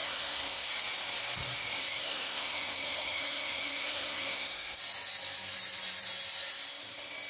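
Einhell TE-MS 18/210 Li cordless miter saw's motor spins up with a rising whine and runs steadily. About four and a half seconds in, the blade cuts through a wooden strip for roughly two seconds, with a harsher, brighter sawing sound, then the saw runs on free.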